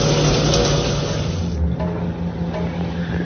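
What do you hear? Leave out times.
Shower running.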